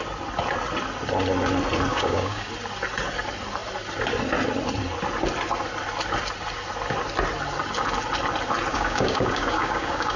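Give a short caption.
Adobo sauce boiling hard in a pot around chunks of pork belly, bubbling and spattering as a wooden spoon stirs it. There are a few sharp knocks of the spoon against the pot.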